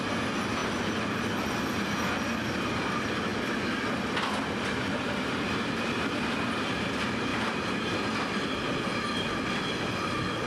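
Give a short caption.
Container freight train behind an ÖBB class 1116 Taurus electric locomotive rolling steadily past, wheels running over the rails, with a steady high-pitched squealing from the wagons' wheels.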